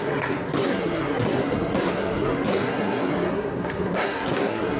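Firework cake firing, its aerial shots bursting in a string of about seven sharp bangs at uneven spacing, over a constant background crackle of other fireworks.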